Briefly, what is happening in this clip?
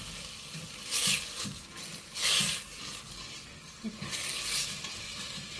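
Chopped carrots and other vegetables sizzling in hot oil in a stainless steel pot while a silicone spatula stirs them, with three louder swishes of the spatula.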